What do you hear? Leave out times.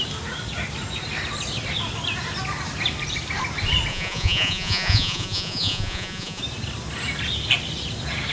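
Many small songbirds singing and chirping at once: short overlapping trills and twitters, high-pitched, all through.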